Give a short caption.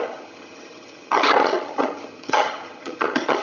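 Wrench and hand tools clanking against the metal of a car's front stabilizer link and strut: several separate sharp knocks and rattles.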